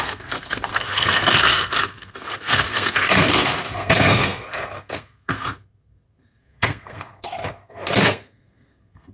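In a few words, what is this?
Allen keys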